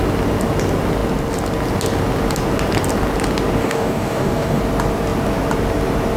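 Whipped cream being piped from a piping bag onto a crepe: soft squishing with scattered small clicks, over a steady hiss and faint hum.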